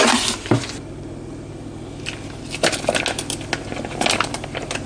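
A foil pouch of wet cat food pulled rustling out of its cardboard multipack box, with a single knock just after. Then light, irregular crinkles and clicks as the pouch is squeezed out into a plastic food bowl.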